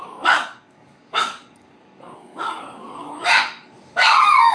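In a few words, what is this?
dog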